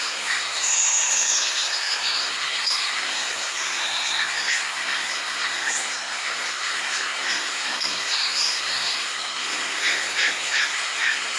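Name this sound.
bird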